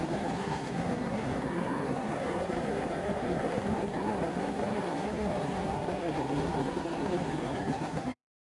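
Freight train of ethanol tank cars rolling past, a steady rumble and rattle of steel wheels on the rails. It cuts off suddenly near the end.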